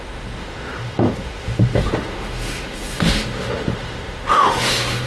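A long screw-together metal survival stick handled on a wooden table top: a few separate knocks, the loudest a little past two and a half seconds in, then a short breathy rustle near the end.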